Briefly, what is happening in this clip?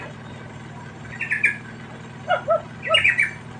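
Yellow-vented bulbuls (trucukan) calling.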